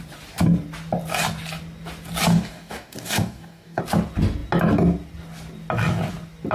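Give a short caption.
A kitchen knife chopping salad vegetables on a cutting board.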